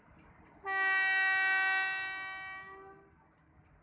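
Diesel locomotive's air horn sounding one long blast, a steady chord that begins about a second in, holds for about two seconds and then fades away. It is the departure signal of a passenger train, heard over a low steady rumble of the idling engine.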